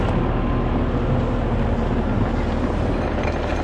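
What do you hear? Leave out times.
An engine running steadily.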